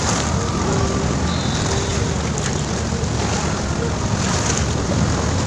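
Small tidal-flood waves washing and lapping over a flooded concrete shoreline, with wind buffeting the microphone as a steady low rumble.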